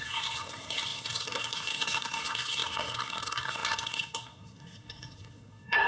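Cooked red beans and their cooking water pouring from a stainless steel saucepan into a mesh strainer over a stainless bowl: a steady splashing rush for about four seconds that then dies away. Near the end, two ringing metallic knocks on the stainless pans.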